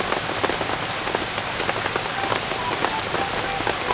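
Steady rain, a dense patter of raindrops hitting the surfaces around.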